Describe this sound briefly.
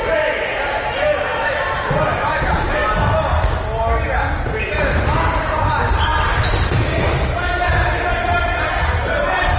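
Dodgeballs bouncing and smacking on a hardwood gym floor and walls: many sharp, irregular impacts that echo in the large hall, over players' shouting voices.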